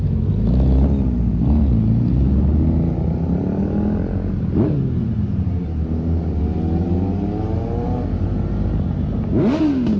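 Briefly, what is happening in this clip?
Sport motorcycle engines accelerating and revving, their pitch climbing and dropping again and again, with several sharp throttle blips over a steady low engine rumble.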